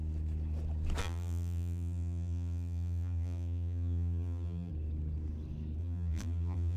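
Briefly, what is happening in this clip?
Electric trolling motor on a jon boat running with a steady low hum.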